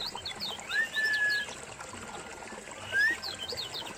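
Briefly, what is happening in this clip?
Kecial kuning (yellow white-eye) calling noisily.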